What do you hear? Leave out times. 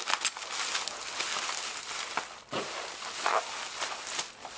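Plastic bubble wrap crinkling and crackling as it is pulled and cut open by hand, full of short sharp clicks, with a few brief lulls.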